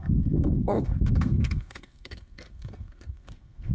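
Miniature donkey's hooves knocking on hard dry dirt as it runs and plays. A loud low rumble sits under the hoofbeats for the first couple of seconds, and the hoofbeats grow quieter and sparser after that.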